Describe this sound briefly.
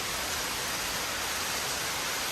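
Heavy rain pouring steadily, a dense even hiss of rain on surfaces.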